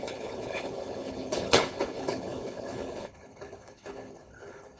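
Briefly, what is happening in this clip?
Metal spatula clinking and scraping against a stainless steel steamer tray as steamed momos are lifted out.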